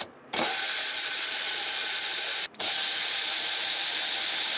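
Power driver with an 8 mm Allen bit running steadily twice, with a brief stop between, spinning out the two front brake caliper bolts.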